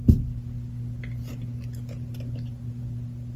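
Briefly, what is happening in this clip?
Trading cards being handled and laid on a wooden table.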